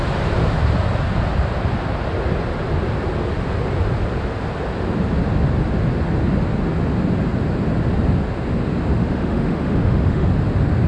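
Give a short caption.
Steady rush of a mountain creek cascading over rocks in a narrow canyon, with wind rumbling on the microphone.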